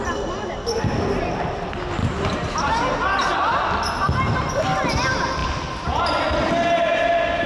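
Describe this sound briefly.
Futsal ball being kicked and bouncing on an indoor court, a few sharp thuds echoing in a large hall.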